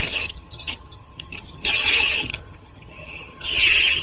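Fishing reel clicking in several short ratcheting bursts while a hooked pike is played through the ice hole.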